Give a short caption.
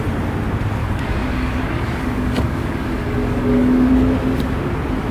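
Steady low outdoor rumble.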